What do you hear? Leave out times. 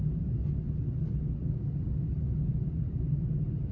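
Steady low drone inside the cabin of an Airbus A380-800 in its initial climb after takeoff, the Engine Alliance GP7200 engines at climb power together with airflow noise over the fuselage.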